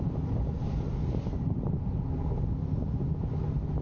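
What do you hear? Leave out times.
Motorcycle engine humming steadily while riding at cruising speed, with wind buffeting the microphone.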